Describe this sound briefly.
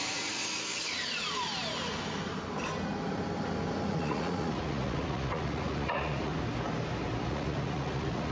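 Bandsaw running and cutting through a pale wood blank fed along its fence, a steady sawing noise that changes abruptly several times.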